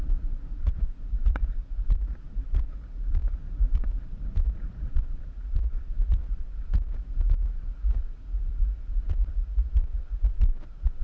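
Steady low rumble with soft, even thumps nearly twice a second, close to the microphone.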